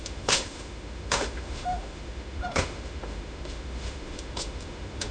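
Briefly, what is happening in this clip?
Machete chopping a wooden branch.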